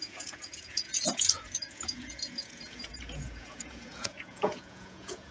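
Light metallic jingling with scattered small clicks and knocks, and a brief low rumble about two and a half seconds in.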